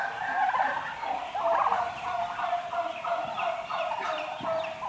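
Giblet broth poured from a saucepan through a fine mesh strainer into a glass bowl, trickling and splashing in a rapid run of small liquid plinks.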